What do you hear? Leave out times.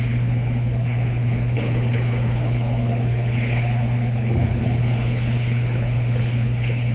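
Ice hockey play in an indoor rink over a loud, steady low machine hum: scattered clacks of sticks, puck and skates on the ice.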